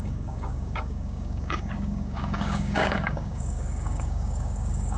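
Fiat 55-66 tractor's three-cylinder diesel engine idling steadily, with a few light clicks and a louder metallic clatter about three seconds in.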